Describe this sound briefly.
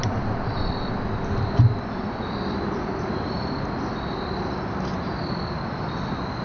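Insects calling in a steady, evenly pulsing high trill over an outdoor hiss.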